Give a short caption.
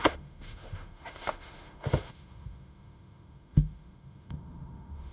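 Close-miked handling of a tablet and its cardboard packaging.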